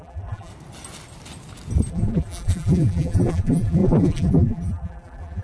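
Footsteps crunching on gravel, irregular and loudest from about one and a half seconds in to near the end.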